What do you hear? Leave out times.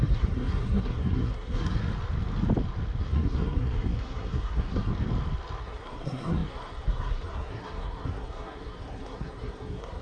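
Wind buffeting the microphone of a bike-mounted action camera while cycling, with rumbling road noise.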